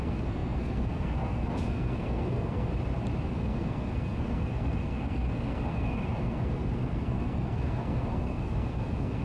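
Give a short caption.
Steady running noise of a Kyushu Shinkansen train heard from inside the passenger car while travelling at speed: a constant low rumble, with a faint steady high tone above it.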